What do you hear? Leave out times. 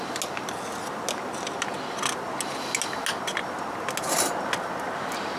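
Scattered sharp clicks and ticks over a quiet background.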